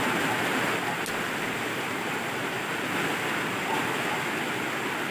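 Steady rushing of stream water flowing along a stone-lined channel, with one short click about a second in.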